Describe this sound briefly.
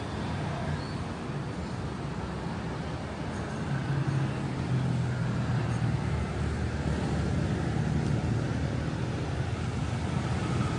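City road traffic running steadily, a continuous wash of engines and tyres.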